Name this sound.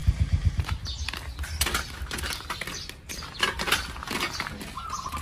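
footsteps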